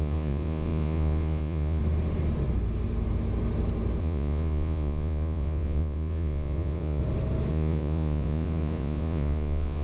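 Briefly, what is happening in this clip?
A Scania N230UD double-decker bus with an ADL Enviro400 body, heard from inside the passenger saloon while it is under way. Its five-cylinder 9-litre diesel runs steadily with road noise, and the engine note shifts in pitch a few times.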